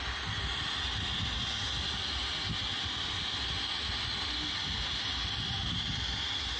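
CRT television hissing with white-noise static from its speaker, the set showing snow because it is getting no signal. The hiss is steady, with an uneven low rumble underneath.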